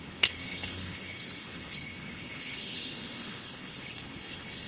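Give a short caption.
Scattered sharp clicks and small clinks as gloved hands work on the headlight of a Honda Super Cub 110 Pro to change its halogen bulb.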